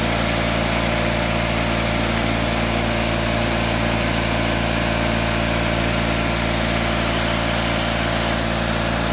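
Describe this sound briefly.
John Deere 318 garden tractor's two-cylinder opposed Onan engine running steadily, powering a front-mounted snowblower as it throws snow.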